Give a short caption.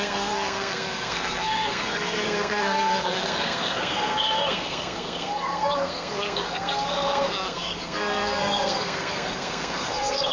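Bumblebees buzzing as they fly among flowers, the hum wavering up and down in pitch and dropping out briefly now and then as the bees come and go.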